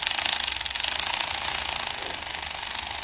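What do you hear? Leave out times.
Small DC motor driving a homemade mini V-twin model engine through a rubber belt: a fast, steady mechanical rattle of the motor and the turning crank and pistons.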